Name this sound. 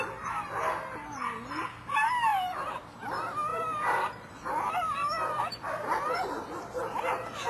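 puppy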